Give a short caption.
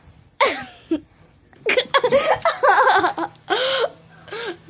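A person laughing in a string of short bursts.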